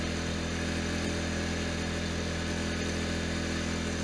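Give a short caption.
Riding lawn tractor's engine running at a steady speed as the tractor is driven, a constant unchanging drone.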